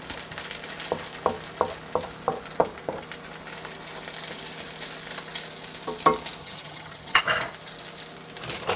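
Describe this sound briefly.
Eggs and rice noodles frying in a hot nonstick pan with a steady sizzle, while a wooden spatula stirs and scrapes, scrambling the eggs. Small clicks of the utensils on the pan run throughout.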